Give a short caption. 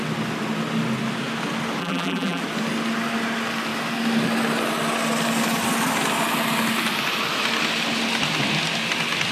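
HO-scale HAG model trains running on a layout.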